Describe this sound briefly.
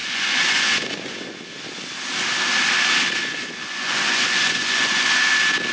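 Case IH combine harvester running under load while harvesting corn: engine and threshing machinery drone with a steady high whine.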